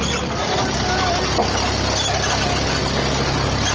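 Tractor engine running steadily at low speed, with faint voices in the background.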